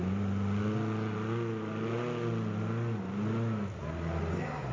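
Off-road competition buggy's engine running under load in mud, its revs rising and falling in waves and easing off about four seconds in.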